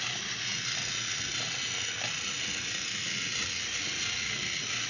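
Battery-powered toy train engine's small electric motor and gearbox whirring steadily as it tows a line of loaded cars around a wooden track, with a few light clicks.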